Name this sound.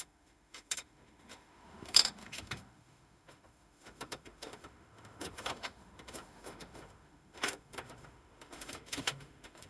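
dashboard trim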